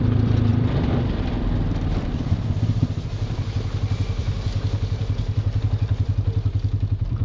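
Side-by-side utility vehicle's engine running as it drives along a dirt track, with a low hum that takes on a rapid, regular pulsing from about two and a half seconds in.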